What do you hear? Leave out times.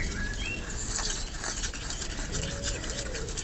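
Thick, still slightly lumpy water-based casting compound being stirred by hand in a small plastic pot, the stirring stick scraping and ticking round the sides and bottom.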